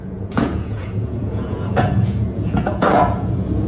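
Metal rice pot (thavalai) being handled after the starch water has been drained off: a few separate knocks and clanks, the loudest about three seconds in.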